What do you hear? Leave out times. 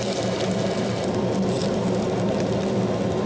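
Hanwoo beef sizzling on a charcoal grill.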